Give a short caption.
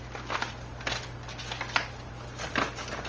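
Plastic vacuum-seal bag rustling and crinkling as it is handled and folded with plastic-gloved hands, in short scattered crinkles.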